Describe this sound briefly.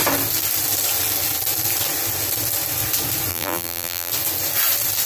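Potato wadya (steamed grated-potato cakes) shallow-frying in oil on a flat non-stick tawa: a steady sizzle with a few sharp clicks, as a silicone brush dabs more oil over them.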